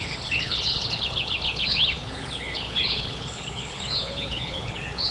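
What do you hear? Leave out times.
Birds singing in spring woodland, many short chirps and several rapid trills.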